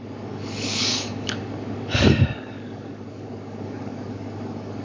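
A person breathing close to a phone's microphone: a breath in about a second in, then a short, sharp breath out about two seconds in that is the loudest sound. A faint steady hum runs underneath.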